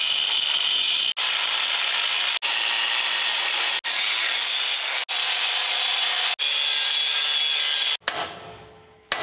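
Angle grinder cutting into a steel truck frame, a steady high-pitched whine with the cutting noise, broken off abruptly several times. A little over seven and a half seconds in it stops and dies away, and a sharp hammer strike on metal follows near the end.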